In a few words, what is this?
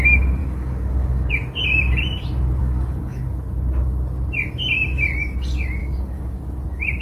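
bird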